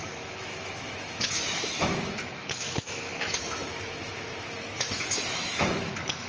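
Automatic toilet-paper maxi-roll film-wrapping and shrink-packaging machine running: a steady mechanical noise with repeated clacks and short hissing bursts at uneven intervals as rolls are fed and wrapped.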